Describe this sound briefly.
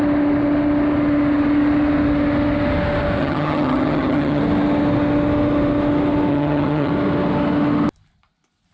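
John Deere self-propelled crop sprayer running as it drives across the field, heard close up from on the machine: a loud, steady engine and drive noise with a whine held at one pitch.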